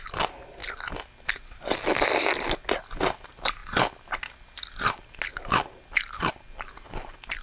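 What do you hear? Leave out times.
Crunching bites and chewing of crisp mini Korean oriental melon (chamoe), picked up close by a lapel microphone: a steady run of small chewing clicks.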